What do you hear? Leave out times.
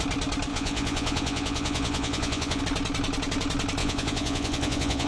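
Fishing boat's inboard engine running steadily close by.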